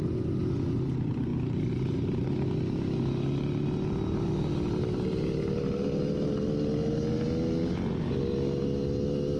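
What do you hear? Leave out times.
Trail motorcycle engine under way, revving up through the gears.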